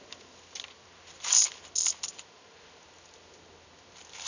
Insect buzz scurry heast bug electrical distorted pbol 77mel 190906
Close up, cicada on the ground, scurrying around, intermittent loud buzzing. Homemade parabolic with EM172s.